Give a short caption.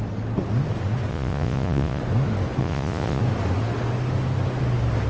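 Surf breaking and wind buffeting the microphone, over the low drone of a dive boat's inboard engines, whose pitch keeps wavering up and down as the boat pitches through the waves.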